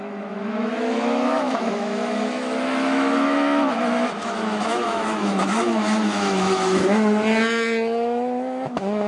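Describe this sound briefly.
Peugeot 208 R2 rally car's four-cylinder engine revving hard, its pitch climbing and dropping again and again through gear changes and lifts.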